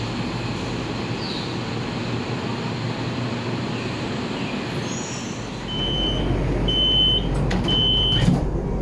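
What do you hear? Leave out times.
CSR Zhuzhou AMY electric LRT train running and slowing, with a steady rumble and faint falling motor whine.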